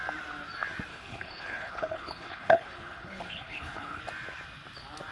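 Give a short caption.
Birds calling again and again in the background, short pitched calls overlapping throughout.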